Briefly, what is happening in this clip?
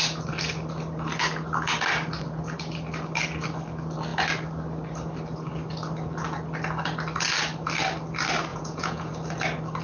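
A Jindo dog crunching and chewing a dried chicken foot.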